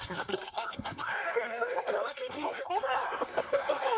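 Several people laughing hard together, in short overlapping bursts of cackling.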